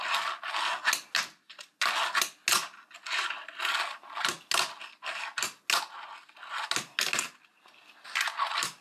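A 33.5 mm Broken Knuckle fingerboard with Tic-Tac trucks and green bearing wheels doing tricks on a tabletop: irregular sharp clacks as the deck and trucks land and pop on the table, with short stretches of the wheels rolling between them.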